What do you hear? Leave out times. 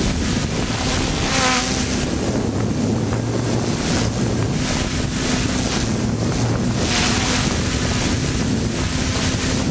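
Small FPV drone's electric motors and propellers running with a steady hum, heard through its onboard camera with wind buffeting the microphone.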